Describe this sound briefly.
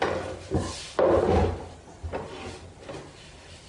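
Hand and rag rubbing along a clamped black walnut panel glue-up to wipe off squeeze-out, with a few wooden knocks.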